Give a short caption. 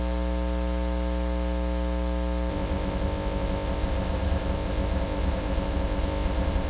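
Steady electrical mains hum with a faint buzz of overtones.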